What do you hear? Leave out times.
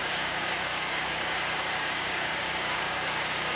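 The Honda petrol engine of a high-pressure drain jetter runs steadily under the hiss of the water jet.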